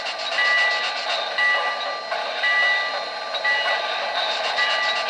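O-scale model New York Central Hudson steam locomotive's onboard sound system with the engine standing still: the bell rings about once a second over a steady steam hiss. The bell stops about four and a half seconds in and the hiss carries on.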